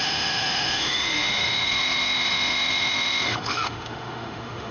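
Cordless drill motor whining as it drills a small pilot hole through the double-wall steel strut tower of a 2010 Chevrolet Camaro. The whine steps up in pitch about a second in, holds steady, then stops about three and a half seconds in.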